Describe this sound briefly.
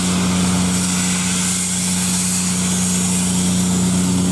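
LNER A4 steam locomotive hissing steam heavily while standing, with a steady low hum underneath.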